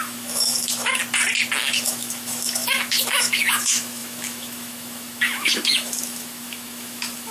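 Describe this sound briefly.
Budgerigar chattering and whistling in short bursts.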